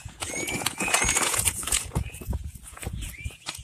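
Hands scooping and dropping compost and potting soil into a plastic tote: soft, irregular rustles and light knocks. A few short, high bird chirps come through in the first second.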